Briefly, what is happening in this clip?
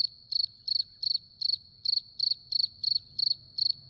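FPV quadcopter motors whining, the pitch dropping and rising with the throttle.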